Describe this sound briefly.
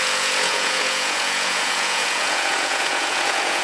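Corded jigsaw cutting through a fir beam about 10 cm thick: a loud, steady sawing rasp with the motor's hum.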